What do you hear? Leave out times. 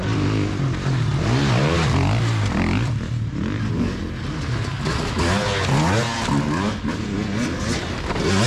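Yamaha YZ250F four-stroke single-cylinder dirt bike engine being ridden hard: the revs climb and drop over and over as the throttle is worked, along with wind and terrain noise.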